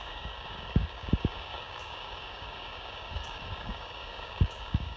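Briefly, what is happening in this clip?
Steady static hiss from the speaker of a RadioShack TRC-241 handheld CB radio receiving channel 19 AM, with no voice coming through.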